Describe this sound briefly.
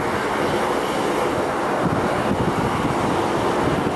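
Boeing 737-900ER taxiing, its CFM56-7B turbofan engines running at low taxi power: a steady rushing engine noise.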